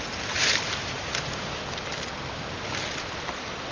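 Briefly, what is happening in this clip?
Dry fallen leaves rustling and crackling as a person kneels in the leaf litter and handles a downed deer.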